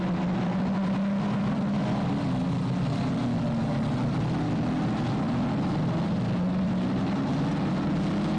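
Several banger racing cars' engines running hard together as the pack races around the oval, loud and continuous, their pitches rising and falling as the drivers accelerate and lift.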